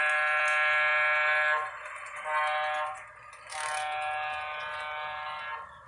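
A model GG-1 electric locomotive's onboard sound system blowing its horn through a small speaker: a long blast, a short blast and a long blast, the close of a grade-crossing signal. After the last blast only faint running noise is left.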